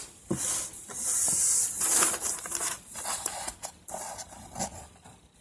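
Soft rustling and hissy handling noises, with a few small clicks, dying away near the end.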